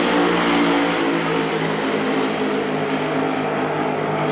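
Two drag cars at full throttle going away down the strip, one of them a twin-turbocharged Corvette ZR1 V8. The engines make a steady, loud drone that slowly fades with distance.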